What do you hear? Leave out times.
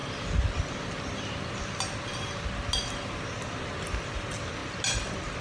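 Metal spoon and fork clinking and scraping against ceramic plates. There are a few scattered clinks.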